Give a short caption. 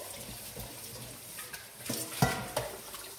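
Stainless steel bowls and pots being washed by hand in a sink under a running tap: water pouring and splashing, with frequent sharp metal clanks and knocks as the pans are handled.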